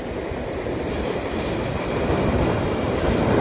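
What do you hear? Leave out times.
Sea waves breaking and washing up onto a coarse sand beach.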